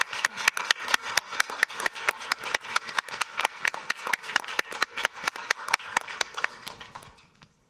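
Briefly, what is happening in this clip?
Applause from a small audience.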